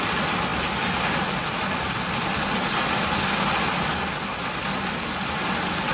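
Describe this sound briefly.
Steady rain on a car's windscreen and roof, heard from inside the car: a dense, even patter with a low hum underneath.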